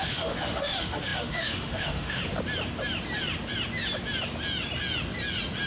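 Red squirrel giving a steady run of short, sharp chirping calls, about three a second, each rising then falling in pitch.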